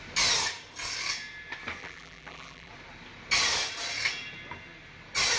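Bench-mounted circular saw cutting pallet boards: four short bursts of saw noise, each under a second, about half a second in, at a second, at three and a half seconds and near the end, with the saw running steadily between cuts.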